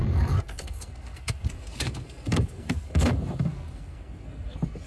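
Cabin noise inside a Honda car: a loud low engine-and-road rumble for the first half-second, then a quieter rumble broken by a handful of sharp knocks and rustles.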